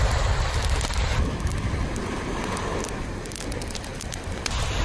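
Wood campfire crackling, with a scattering of sharp pops over a steady low rumble.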